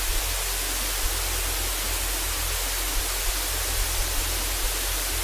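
Steady, loud static-like hiss with a deep rumble beneath it, unchanging throughout.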